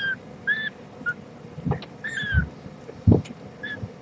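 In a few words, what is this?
kitten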